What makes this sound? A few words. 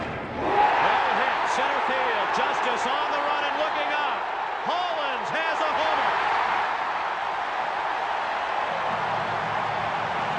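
crowd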